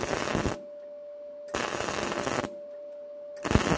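Electric arc welding on steel in short bursts: three crackling welds of about a second each, with roughly a second's pause between them, stitch-welding the metal. A steady hum can be heard in the pauses.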